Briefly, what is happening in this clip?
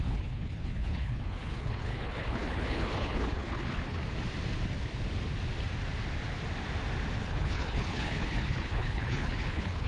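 Ocean waves washing in.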